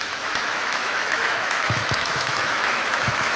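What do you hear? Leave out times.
A chamber full of members of parliament applauding.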